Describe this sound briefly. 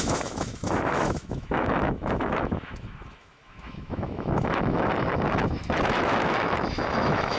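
A fixed-wing aircraft passing overhead, its engine noise swelling and fading with a thin whine that falls slowly in pitch. Wind buffets the microphone throughout, in irregular gusts.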